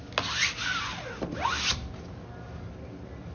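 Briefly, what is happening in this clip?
A hand wiping a cloth pad firmly across shiny vinyl wall covering.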